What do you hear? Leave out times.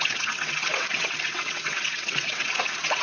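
Water splashing and sloshing in a plastic bucket as hands rub and wash a plucked duck carcass.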